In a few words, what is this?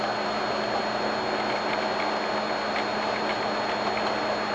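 room tone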